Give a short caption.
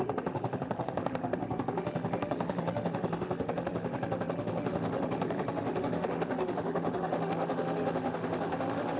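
Helicopter rotor chopping, loud and steady with a fast, even beat.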